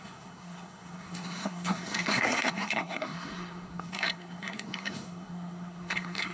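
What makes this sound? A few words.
pliers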